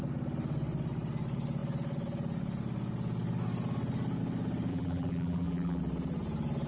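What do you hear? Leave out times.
Engine of a small motorized banca running steadily at an even pitch while the boat is underway.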